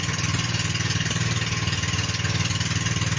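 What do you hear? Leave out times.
Small fishing boat's engine running steadily at a constant speed.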